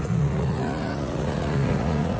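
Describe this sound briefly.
Several dirt bikes riding past on a rutted track, engines revving up and falling away again as each one goes by, with louder and quieter stretches as they come and go.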